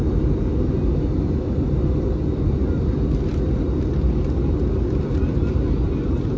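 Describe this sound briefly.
Steady, deep drone of an Airbus A320's jet engines and rushing airflow, heard inside the cabin during the descent.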